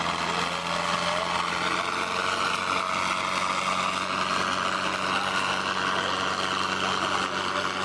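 Two farm tractors' diesel engines running flat out under heavy load as they pull against each other in a tractor tug-of-war, a loud, steady drone.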